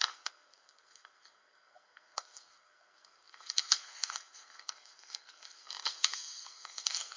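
Paper being handled on a journal page: scattered crisp rustles and small clicks in a few short clusters, with quiet stretches between.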